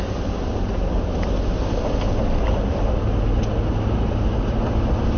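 A car driving slowly on a gravel road: a steady low rumble from the engine and tyres, with a few faint ticks of gravel.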